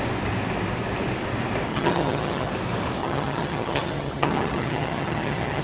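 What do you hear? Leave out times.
Steady machine hum in a bakery kitchen, with about five sharp knocks and clatters of pastry work spread through it.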